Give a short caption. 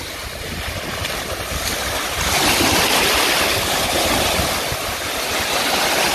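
Small waves washing onto a beach.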